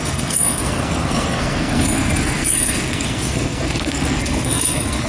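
A steady low rumble with short, high metallic jingles at irregular intervals, about one every half second to a second.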